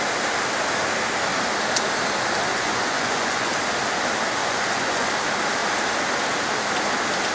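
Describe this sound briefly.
Steady rain falling, heard as a continuous even hiss.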